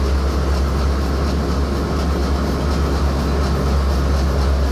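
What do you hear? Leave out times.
Loud, steady drone of a bulk carrier's engine room with its diesel machinery running: a heavy low rumble under a constant mechanical hum, unchanging.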